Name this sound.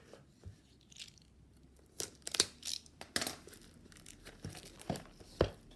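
plastic wrap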